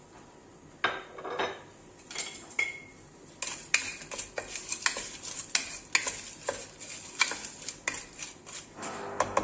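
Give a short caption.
Wooden spoon stirring diced carrot, onion and celery in a terracotta pot, with frequent knocks and scrapes against the clay.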